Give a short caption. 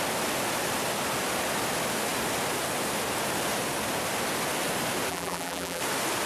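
Torrent of a mountain river and waterfall in a narrow rock gorge, high after a rainstorm: a loud, steady rush of water.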